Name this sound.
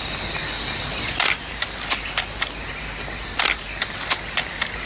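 camera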